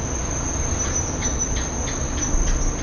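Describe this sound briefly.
Steady, high-pitched insect trill, typical of crickets, running on one unchanging pitch.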